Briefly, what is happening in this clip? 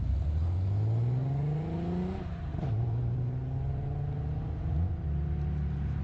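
Turbocharged 12-valve VR6 car accelerating hard from a standing start.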